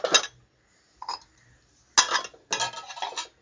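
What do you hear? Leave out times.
A steel spoon scraping and clanking against a stainless steel bowl, stirring chopped herbs into a thick paste. The stirring comes in irregular strokes with short pauses between them.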